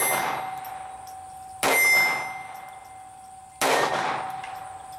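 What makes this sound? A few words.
pistol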